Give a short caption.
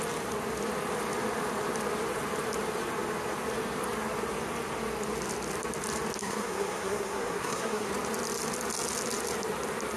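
Honeybees buzzing in a steady hum at a hive entrance crowded with bees, the sound of a busy, strong colony.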